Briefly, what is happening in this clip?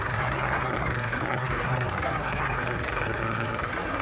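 Junior dragster's single-cylinder engine running at low speed as the car rolls along.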